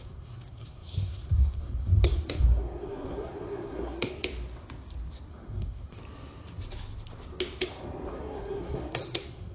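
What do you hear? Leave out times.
Handling of a homemade plastic-bottle vacuum cleaner as its parts are fitted together: plastic rubbing and creaking, a dull knock, and several sharp clicks as pieces snap into place and the body is set down.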